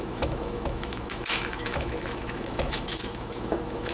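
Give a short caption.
Boiled eggs being cracked and peeled by hand: sharp taps and crackling of eggshell as it breaks and comes away.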